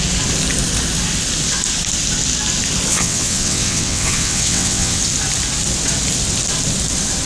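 Hailstorm: a steady hiss of hail and rain coming down, with a few sharp ticks of single hailstones striking, the loudest about three seconds in.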